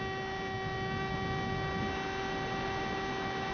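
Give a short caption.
Parkzone Icon A5 RC plane's brushless electric motor and propeller, heard from the onboard camera: a steady high whine over wind rush.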